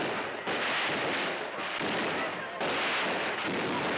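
Aerial fireworks bursting in a dense, continuous barrage of bangs and crackling, loud throughout with no pause.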